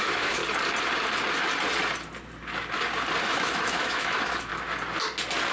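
Stockpot of chicken noodle soup simmering: a dense, rapid crackling rattle that breaks off briefly about two seconds in, resumes, and fades near the end.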